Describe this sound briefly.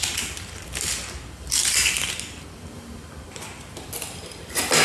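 Small plastic containers being twisted open and handled, with irregular crinkling and rustling and a handful of sharp clicks, and quiet gaps between them.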